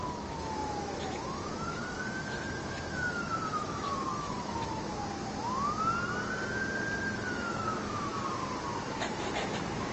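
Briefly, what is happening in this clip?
A siren wailing.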